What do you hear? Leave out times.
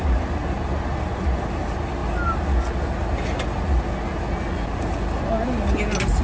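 Steady low rumble of a car heard from inside the cabin, with faint indistinct voices and a few light clicks.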